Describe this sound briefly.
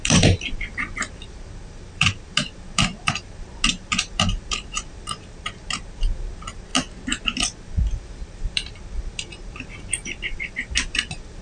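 Irregular small metal clicks and taps as a precision screwdriver works tiny screws and metal shield plates off a first-generation iPhone SE display assembly.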